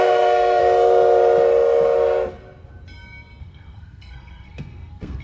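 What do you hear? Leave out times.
Steam locomotive No. 148, an ALCO 4-6-2, blowing its multi-chime steam whistle as it passes: a chord of several steady tones. There are four blasts, long, long, short and long, the pattern of a grade-crossing signal. After the whistle stops, the quieter rumble of the passing train follows.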